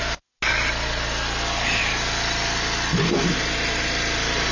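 Eastonmade log splitter's small gas engine running steadily, with a brief knocking of wood about three seconds in as a hickory round is set onto the splitter beam. The sound cuts out for a moment near the start.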